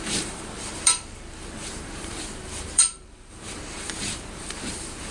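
A watercolour brush stroked across rough watercolour paper, a faint soft brushing, broken by two sharp ringing clinks about two seconds apart. The sound cuts out briefly just after the second clink.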